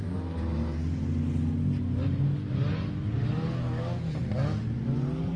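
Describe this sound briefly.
Autocross race car engines revving hard on a dirt track.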